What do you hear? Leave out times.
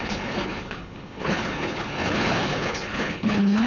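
A bag rustling and crinkling in irregular bursts as an item stuck inside it is worked loose by hand.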